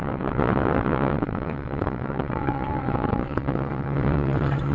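Vehicle engine running steadily while driving, with road and wind noise over it.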